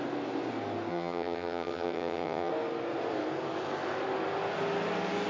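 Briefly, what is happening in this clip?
V8 engines of dirt late model race cars running hard around a dirt oval, their pitch drifting up and down through the corners.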